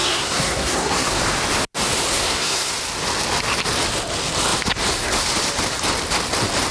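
Black plastic garbage bag rustling and crinkling as it is emptied into a compost bin, a loud, dense crackle broken by a momentary silence about one and a half seconds in.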